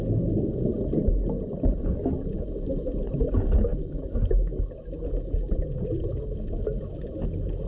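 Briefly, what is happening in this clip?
Muffled underwater rumble and gurgling of moving water, picked up by a camera underwater on a coral reef.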